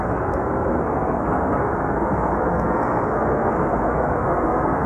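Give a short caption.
Steady rushing of wind and breaking sea waves, unbroken and even throughout.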